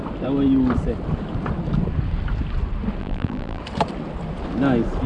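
Wind on the microphone over sea water washing against a rocky shore, a steady rushing, with one sharp knock a little past three and a half seconds in.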